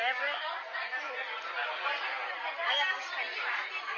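Overlapping voices: indistinct chatter of several people talking in a busy room.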